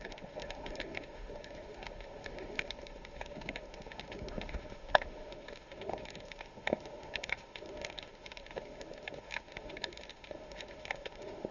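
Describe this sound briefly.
Underwater sound picked up by a camera in a waterproof housing.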